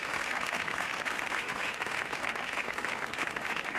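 Audience applauding: a dense, steady patter of many hands clapping.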